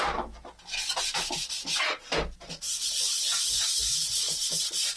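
A 1000-grit sanding pad rubbed back and forth over a white plastic toy kitchen piece: a dry rasping scrape in repeated strokes, a few louder ones near the start and about two seconds in, smoothing the plastic before painting.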